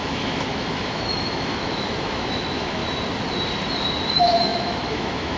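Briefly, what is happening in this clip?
Steady rushing background noise, with a few short high squeaks scattered through it and some brief faint sounds.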